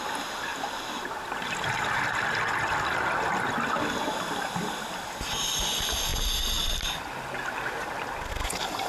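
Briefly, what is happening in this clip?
Scuba regulator breathing heard underwater: a steady hiss and gurgle.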